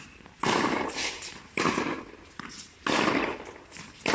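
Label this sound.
tennis ball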